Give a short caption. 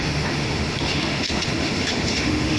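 Small metal clicks and taps as a spring is fitted by hand into a homemade metal spear-gun trigger mechanism.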